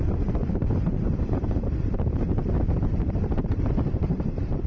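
Wind buffeting the microphone at an open train window, over the steady low rumble and irregular rattle of the moving passenger train.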